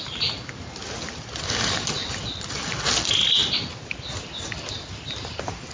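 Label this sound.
animal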